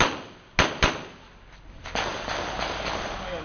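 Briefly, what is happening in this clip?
Pistol shots fired in quick succession during a practical-shooting stage: about seven sharp reports, some in quick pairs.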